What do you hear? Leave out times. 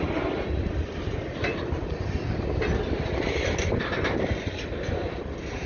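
Covered hopper cars of a BNSF freight train rolling close past, a steady low rumble of steel wheels on rail.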